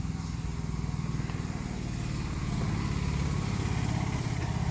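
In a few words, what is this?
vehicle engine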